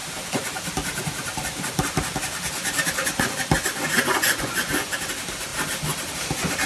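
White coloured pencil scratching on black card in short, quick strokes as fur texture is built up. It is faint and irregular.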